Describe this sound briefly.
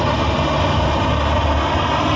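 Propane torch burning with a steady jet of flame against wood, a loud continuous rush with a hum whose pitch drifts slowly up and down.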